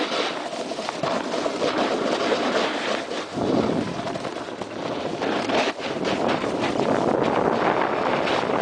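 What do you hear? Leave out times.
Snowboard sliding and scraping over packed snow on a downhill run, a continuous hiss broken by many short rasps, with wind rushing over the microphone.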